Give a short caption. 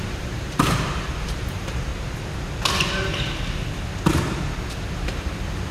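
A basketball bouncing and thudding on a hardwood gym floor during a shooting drill.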